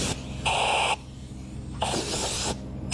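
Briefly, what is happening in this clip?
Compressed air from a hose blow-gun nozzle hissing in a series of blasts, clearing drilling dust out of drilled anchor holes in a block column before they are filled with epoxy. Three quick puffs come first.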